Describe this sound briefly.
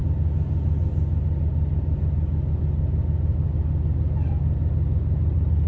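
Steady low drone of a Tosa Kuroshio Railway 9640-series diesel railcar, heard from inside the passenger cabin, as the train slows into a station.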